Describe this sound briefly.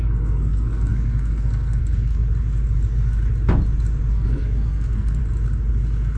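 Steady low mechanical drone, like a running engine or generator, holding an even level throughout.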